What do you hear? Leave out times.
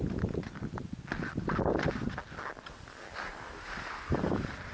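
Skis sliding and scraping over packed snow, heard close up from a goggle-mounted camera.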